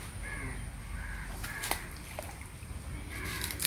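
Birds calling outdoors, a string of short repeated calls, with two sharp clicks, one about two seconds in and one near the end.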